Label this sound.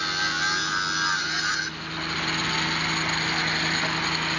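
power saw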